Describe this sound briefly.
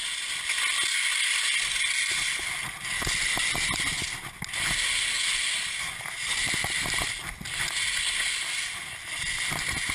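Skis hissing through soft snow on a downhill run.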